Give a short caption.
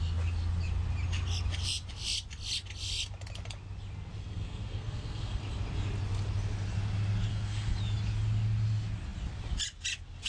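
Boat-tailed grackles calling.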